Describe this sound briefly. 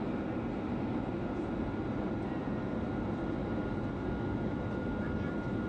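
Steady cabin noise of an Airbus A320 in flight: an even rush of airflow and jet engine noise heard from a passenger seat, with a thin high whine held throughout.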